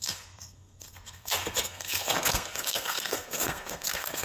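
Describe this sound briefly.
Small plastic containers being handled, with scattered clicks and taps.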